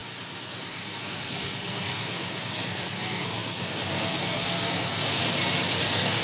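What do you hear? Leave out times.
Passenger train passing close by.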